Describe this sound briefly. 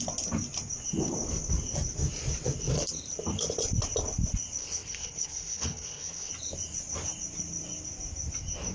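A cricket trilling steadily in the background, a high continuous pulsing tone, with scattered soft knocks and rustles of cloth being handled and a tracing wheel run over it.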